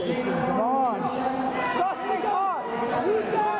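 Onlookers shouting short calls of encouragement, about five separate shouts that rise and fall in pitch, over steady crowd noise. A brief sharp knock comes about one and a half seconds in.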